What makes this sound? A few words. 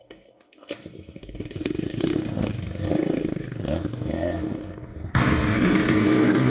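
motorcycle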